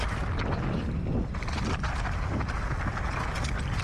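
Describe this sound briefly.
Wind buffeting the microphone over the rumble and rattle of a mountain bike descending a rough, rocky trail, with many small knocks from the tyres and frame.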